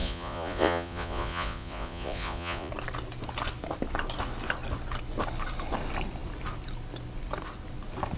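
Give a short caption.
Close-up eating sounds: a person chewing and biting food, with many small wet clicks and a few louder knocks.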